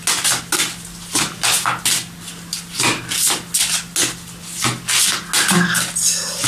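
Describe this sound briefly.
A deck of oracle cards shuffled by hand.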